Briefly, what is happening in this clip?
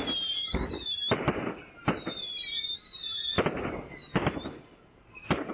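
Illegal aerial fireworks going off in quick succession: about fifteen loud sharp bangs.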